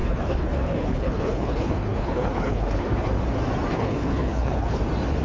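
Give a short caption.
Steady road traffic rumble, mixed with the chatter of passing pedestrians.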